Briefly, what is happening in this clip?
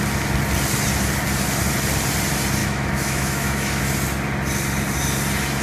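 Pressure washer running: a steady low engine hum under the hiss of the water jet spraying the top of a column.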